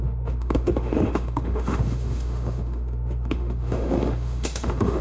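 A cardboard shipping box being cut open: a box cutter scraping and slicing along the packing tape, with scattered clicks and one sharp knock near the end.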